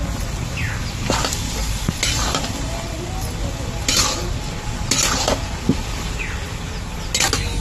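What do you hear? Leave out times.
Puishak (Malabar spinach) stems and leaves sizzling in a kadhai, with a spatula scraping and clicking against the pan as the greens are stirred.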